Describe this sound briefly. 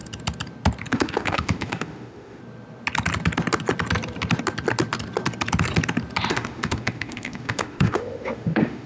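Typing on a laptop keyboard.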